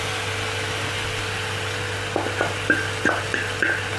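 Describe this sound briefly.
Thick spice paste sizzling as it goes into hot oil and fried onions in a nonstick pan.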